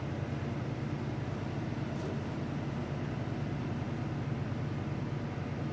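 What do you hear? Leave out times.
Loud, steady machinery drone with a deep hum and a few faint constant tones above it, typical of a ship's engine room with diesel machinery running.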